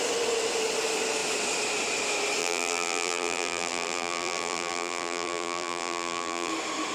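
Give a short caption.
Seoul Subway Line 2 electric train pulling into the station.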